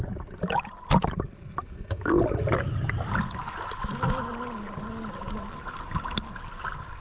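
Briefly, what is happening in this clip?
Underwater scuba breathing: a regulator hissing.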